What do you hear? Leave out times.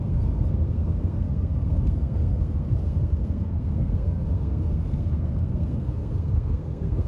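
A car driving on a wet road, heard from inside the cabin: a steady low rumble of tyres and engine.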